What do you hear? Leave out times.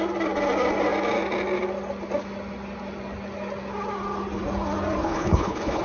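A metal lathe turning a long UHMW plastic rod while a long drill bores through it: a steady machine hum under a rasping cutting noise as ribbons of plastic chips stream off the drill.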